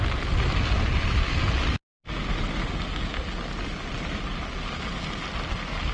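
Wind rushing over the microphone while cycling, a steady rumbling hiss. It drops out completely for a moment about two seconds in, then goes on a little quieter.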